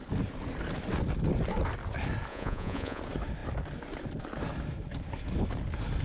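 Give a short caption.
Mountain bike riding down a loose, rocky trail: tyres crunching over gravel and rock, with the bike rattling and clicking over the bumps and wind on the microphone.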